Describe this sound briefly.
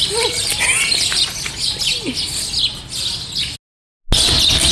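Birds chirping in a dense, continuous chorus of many short high chirps.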